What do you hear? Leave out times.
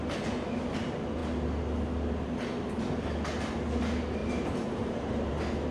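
LHB passenger coach of an intercity express rolling out of a station, its wheels clicking over rail joints at uneven intervals above a steady rumble.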